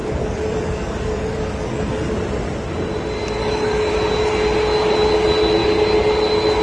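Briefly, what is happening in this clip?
Jet airliner engines running with a steady hum.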